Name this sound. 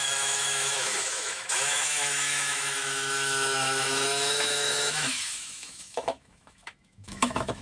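table saw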